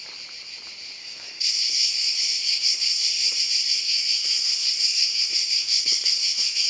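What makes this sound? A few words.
insects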